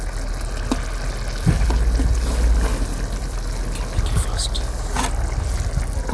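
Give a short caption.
Fish curry gravy simmering in a wide metal karahi, a steady bubbling hiss with a few scattered sharp clicks.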